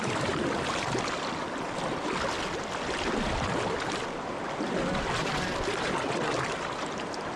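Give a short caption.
Fast-moving river current rushing around a kayak hull.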